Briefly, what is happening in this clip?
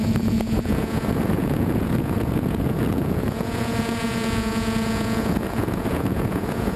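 Traxxas Aton quadcopter's electric motors and propellers humming steadily, heard close up with wind buffeting the microphone. The hum fades.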